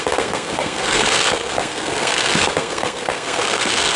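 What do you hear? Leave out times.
Aerial fireworks going off: a rapid run of bangs and crackling bursts.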